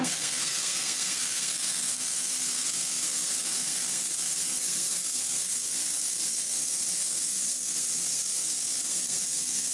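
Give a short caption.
CNC plasma cutter torch cutting through 1-inch steel plate.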